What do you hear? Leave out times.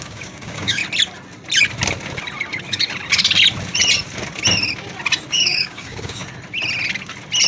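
A flock of budgerigars chattering.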